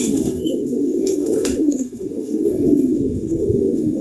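A flock of domestic pigeons cooing, many birds at once in a continuous overlapping chorus.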